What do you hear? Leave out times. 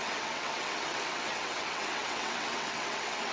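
Light aircraft's piston engine and propeller droning steadily, heard from inside the cabin together with the rush of air over the airframe.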